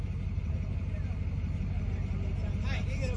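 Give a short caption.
A race car's engine idling.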